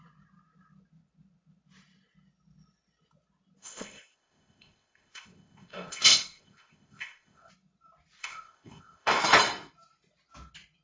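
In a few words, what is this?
fork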